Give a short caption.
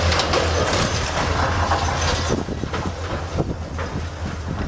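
Concrete and debris crashing and clattering down as a high-reach demolition excavator tears into a gutted multi-storey building, over a steady low hum.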